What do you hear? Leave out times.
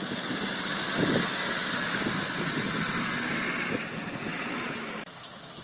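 Engines of off-road 4x4s running at low revs as they crawl over rocks, surging unevenly.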